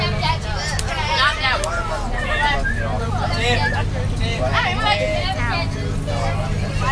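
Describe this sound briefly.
Several passengers chattering at once over the steady low drone of a bus engine, heard from inside the bus.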